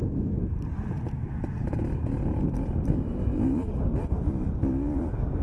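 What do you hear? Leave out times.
Motocross bike engine heard on board at race pace, its revs climbing and dropping again and again through gear changes, throttle and braking.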